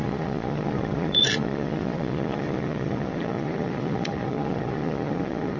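Steady low hum of an idling vehicle engine. A brief high chirp comes about a second in, and a single sharp click about four seconds in.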